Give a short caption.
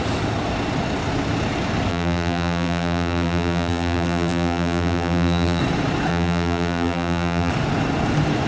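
Steady background noise of road traffic, a continuous even rumble with a faint low engine hum.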